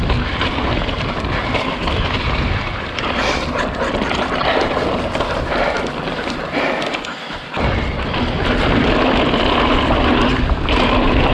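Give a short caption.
Wind buffeting a moving action camera's microphone over the rumble of a mountain bike riding across bare slickrock, with a few short knocks from the bike.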